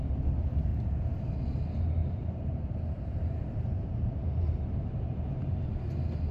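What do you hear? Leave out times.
Steady low rumble of a Scania multi-axle coach cruising at highway speed, engine drone and tyre noise heard from inside the passenger cabin.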